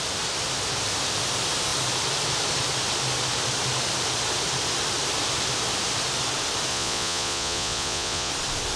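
Steady, even outdoor background hiss, unchanging throughout, with a brief low bump near the end.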